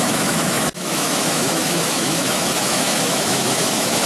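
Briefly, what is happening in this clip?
Sea surf breaking and washing up a sandy beach.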